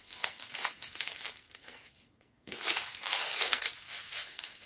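Small plastic bags of diamond-painting drills crinkling as they are handled and gathered up, with the crackling densest and loudest from about three seconds in.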